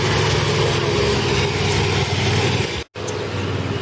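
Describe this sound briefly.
Zero-turn riding lawn mower engine running steadily while mowing.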